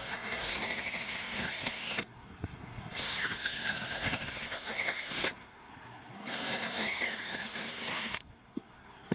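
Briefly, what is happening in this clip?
Cordless drill running in five short runs as a bit widens bolt holes in a fiberglass boat deck, with a steady high motor whine and a wavering whine from the bit as it cuts.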